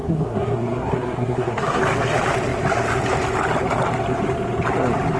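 A hooked kingfish (king mackerel) thrashing and splashing at the surface beside the boat, starting about one and a half seconds in, over the boat's engine idling steadily.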